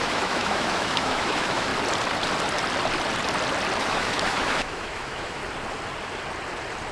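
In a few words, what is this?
creek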